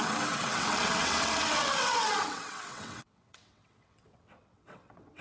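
Corded electric drill running into the end of a wooden hiking staff, its speed rising and falling, then cutting off suddenly about three seconds in. A few light knocks follow.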